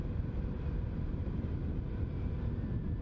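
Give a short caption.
Wind rushing over the microphone of a motorcycle under way, with the bike's engine running at a steady cruise underneath; the sound is even, with no change in speed.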